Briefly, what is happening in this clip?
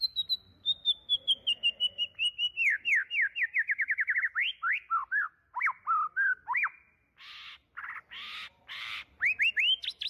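White-rumped shama (murai batu) singing loudly.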